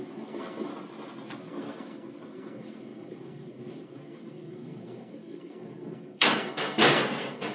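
Overhead cash ball railway of a Lamson Paragon shop cash system running: a ball rolling along the ceiling rails with a steady low rumble, then two loud knocks about six seconds in.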